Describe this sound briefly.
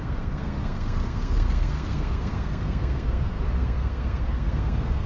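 City road traffic: a steady low rumble of passing vehicles, swelling briefly as louder ones go by.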